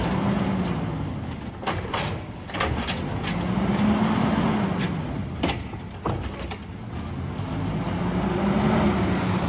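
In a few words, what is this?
garbage truck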